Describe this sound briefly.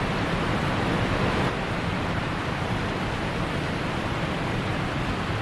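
Steady rush of a waterfall: an even noise that does not change.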